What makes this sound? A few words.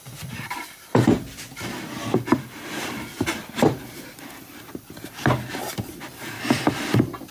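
brad nailer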